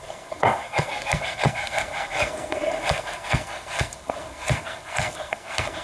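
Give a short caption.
Chef's knife slicing raw pork skin into thin strips on a cutting board.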